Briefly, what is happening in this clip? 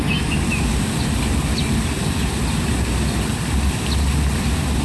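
Steady outdoor noise, a low rumble with an even hiss, with faint, scattered bird chirps.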